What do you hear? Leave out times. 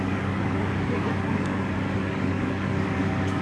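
Steady low mechanical hum, with a few faint clicks and knocks.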